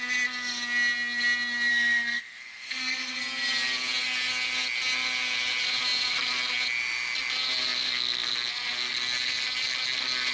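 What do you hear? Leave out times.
Dremel rotary tool with a burr bit grinding out hairline cracks in a sailboat's fiberglass gelcoat: a steady high-pitched motor whine with a grinding hiss.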